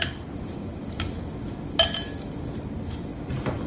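Stainless steel salad tongs clinking against a glass mixing bowl while tossing salad, with about five sharp clinks over a low rustle of lettuce. The loudest clinks come at the start and about two seconds in, the second with a brief glassy ring.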